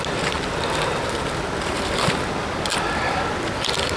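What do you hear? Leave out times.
A disposable lighter being struck again and again without catching: scattered sharp clicks.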